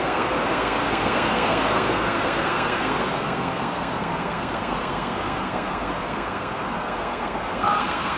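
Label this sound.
train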